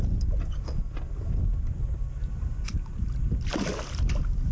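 A steady low rumble of wind on the microphone, with a short splash of water about three and a half seconds in as a red drum is let go at the water's surface.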